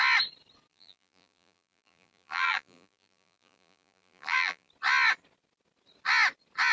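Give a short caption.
Crows cawing.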